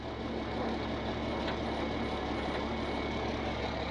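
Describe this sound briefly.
Tow truck engine running steadily at idle while its winch pulls a car up out of a ditch, with a few sharp clicks along the way.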